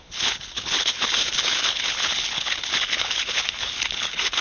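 Aluminium foil being crinkled and folded by hand.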